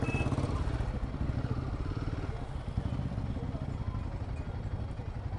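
Royal Enfield Himalayan 450's single-cylinder engine running steadily at low revs, with an even pulsing exhaust beat.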